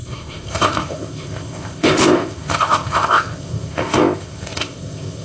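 Stainless steel vessel being set down and handled: a few scattered metal knocks and scrapes, the loudest about two seconds in.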